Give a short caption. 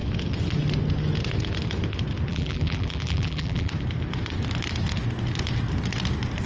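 Brush-pile fire of freshly cut green branches and leaves burning, with scattered sharp crackles and pops.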